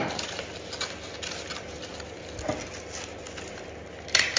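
Cardstock paper strips being handled and stapled with a desk stapler: a sharp knock right at the start, light paper rustling, then a quick pair of stapler clicks a little after four seconds in.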